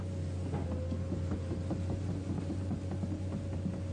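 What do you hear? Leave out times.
Komatsu PC210 excavator's diesel engine running steadily as a low drone with a steady higher whine, over many irregular clanks and knocks from the machine travelling on its tracks.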